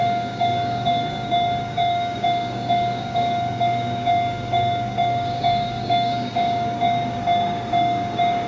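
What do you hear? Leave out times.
Japanese level-crossing warning bell ringing in a steady, even pulse while an Izuhakone Railway Sunzu Line electric train approaches and passes over the crossing.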